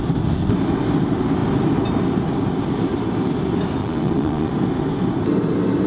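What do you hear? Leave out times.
Three-burner gas forge running with a steady low rush of burning gas.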